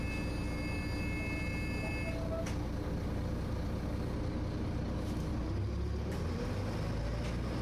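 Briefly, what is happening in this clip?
A Volvo B7LA articulated bus's diesel engine idles steadily.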